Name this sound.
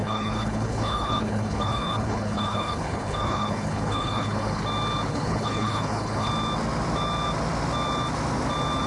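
dump truck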